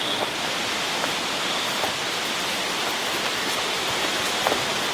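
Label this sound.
river rapids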